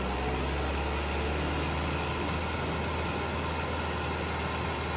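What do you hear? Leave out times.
HMT 5911 tractor's diesel engine running steadily at a low, even speed.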